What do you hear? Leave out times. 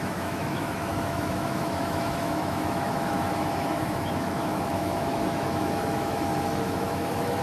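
Rolls-Royce Trent 7000 turbofans of an Airbus A330-900neo at taxi power, heard from afar as a steady rumble with a thin steady whine.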